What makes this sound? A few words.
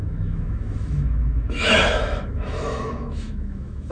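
breathing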